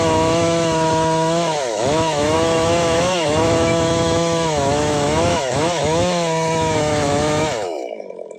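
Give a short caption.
Stihl MS 382 two-stroke chainsaw running at high revs while ripping gmelina (white teak) wood lengthwise, its pitch dipping over and over as the chain bogs under load.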